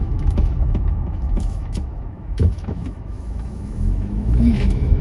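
Steady low rumble of a car's engine and tyres heard inside the cabin while driving, with a few light clicks and knocks scattered through it.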